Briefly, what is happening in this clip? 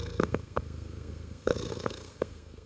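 Domestic cat purring.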